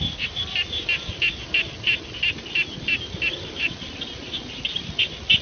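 A steady series of short, high chirps, about three to four a second, from a calling animal such as a frog, insect or bird, over a low rumble.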